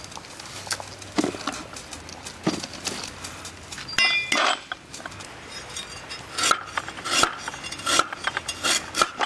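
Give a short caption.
A large knife chopping on a thick wooden chopping block: sharp, irregular knocks of the blade striking the wood.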